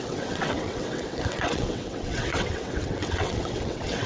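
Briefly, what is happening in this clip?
Small wooden fishing boat with a sinking gill net being hauled in by hand.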